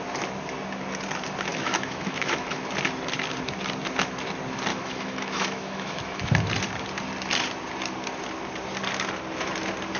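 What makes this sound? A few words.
clicks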